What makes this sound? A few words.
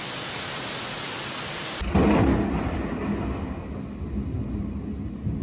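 rain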